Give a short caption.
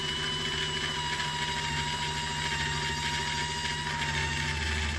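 Mickey Mouse Clubhouse Story Teller toy run far over its rated voltage from a bench power supply, giving a loud, steady electric buzz: a high whine over a low hum.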